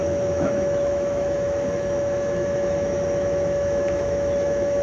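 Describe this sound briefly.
A JR West 105 series electric train standing at the platform, humming steadily with one clear, unchanging tone over a low hiss.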